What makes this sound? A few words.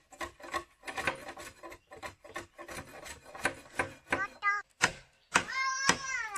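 bamboo chopping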